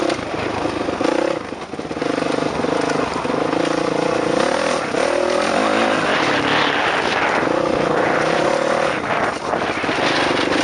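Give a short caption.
Dirt bike engine being ridden hard, its pitch rising and falling again and again with the throttle and gear changes. Bursts of wind rush over the microphone as the bike picks up speed.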